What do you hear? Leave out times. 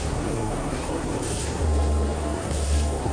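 Polyurea spray gun hissing loudly as coating is sprayed onto concrete blocks.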